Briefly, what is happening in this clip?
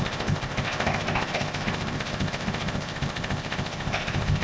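Railway locomotive running with a low, steady rumble as it moves slowly away.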